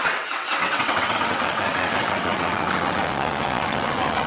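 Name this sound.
motorcycle engine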